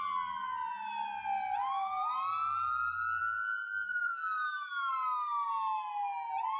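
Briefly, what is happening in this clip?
Sirens of several fire trucks responding together, their slow rising-and-falling wails overlapping.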